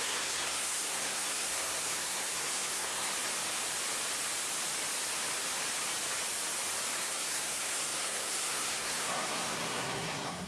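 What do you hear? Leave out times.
F/A-18 fighter's jet engines at full power with afterburner lit on a carrier catapult: a steady, even hissing roar.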